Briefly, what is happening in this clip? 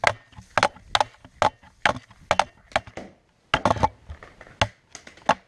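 Hockey stick blade knocking a puck and the hard floor during stickhandling: a quick, uneven series of sharp knocks, with short stretches of scraping in between.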